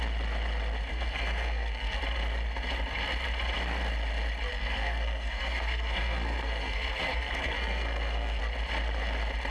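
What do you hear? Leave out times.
Onboard sound of a mini wedge dirt-track race car's small engine running at racing speed, under a constant heavy wind rumble on the camera microphone.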